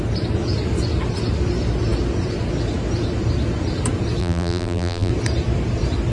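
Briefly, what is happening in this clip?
1964 VW Beetle's air-cooled flat-four engine idling steadily while its carburetor is being adjusted.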